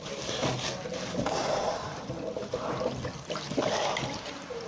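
Water trickling out of a Bosch front-load washer's drain pump filter housing into a plastic bag as the filter cap is unscrewed and pulled out, with soft plastic rustles and a few small knocks.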